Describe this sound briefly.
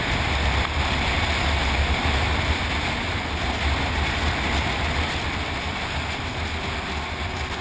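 Snowmobile engine running steadily at trail speed, its pitch wavering a little as the throttle shifts, under heavy wind rumble on the microphone.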